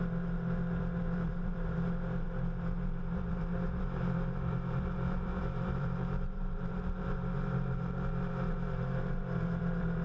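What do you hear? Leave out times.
Motorcycle engine running at a steady cruise, heard from a helmet-mounted camera with wind rumbling on the microphone.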